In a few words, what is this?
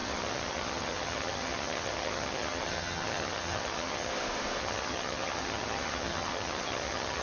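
hiss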